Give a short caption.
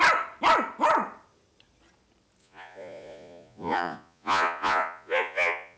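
Lhasa Apso puppy barking in short, sharp, high barks.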